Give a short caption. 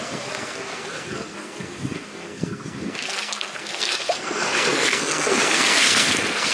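Small waves washing on a sandy shore.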